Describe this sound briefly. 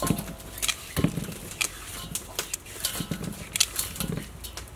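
Whole eels being scrubbed by hand with coarse salt and a scouring pad in a metal bowl: irregular rubbing and scraping with many small clicks and knocks.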